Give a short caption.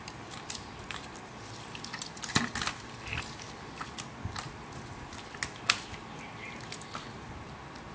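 Ripe mango flesh being squeezed and mashed by hand in a steel bowl: faint wet squelches with scattered soft clicks.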